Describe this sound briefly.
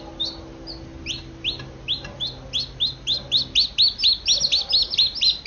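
Newly hatched chicks peeping.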